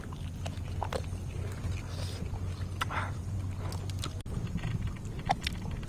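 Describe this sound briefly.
Close-up eating sounds of a person biting and chewing meat off a cooked chicken drumstick. It is a run of short, irregular wet smacks and clicks.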